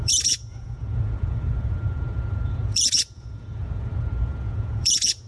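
A featherless parrot gives three short, shrill chirps, each in two quick parts, about every two and a half seconds, over a low steady hum.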